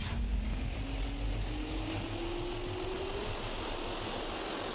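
Jet engine spooling up: a turbine whine climbing slowly in pitch over a steady rush of air, with a short burst just after the start.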